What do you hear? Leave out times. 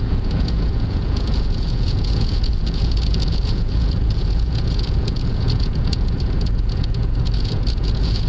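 Road noise inside a car driving in the rain: a steady low rumble of tyres and engine, with a higher hiss of wet road and rain that swells and fades several times.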